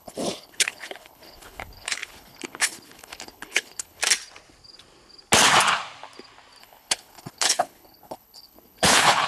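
Glock 17 Gen 3 9mm pistol fouled with muddy creek water, with a malfunction being cleared: a run of sharp metallic clicks and slide clacks, then two shots about three and a half seconds apart, each ringing out.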